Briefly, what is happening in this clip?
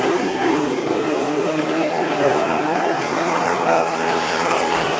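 Speedway bikes' 500cc single-cylinder methanol engines racing around the dirt oval. The pitch rises and falls as the bikes swell past and fade away through the turns.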